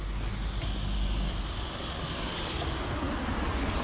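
A car passing on a rain-soaked road: the hiss of its tyres on the wet asphalt swells from about a second in, peaks midway and fades away, over a steady low rumble.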